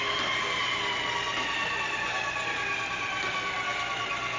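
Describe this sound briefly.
Fire engine siren wailing in long, slow glides.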